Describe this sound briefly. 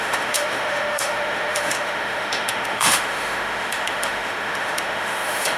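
Scattered small clicks and snaps of plastic and metal as the inner frame of a Samsung Galaxy Tab 3 tablet is worked loose by hand.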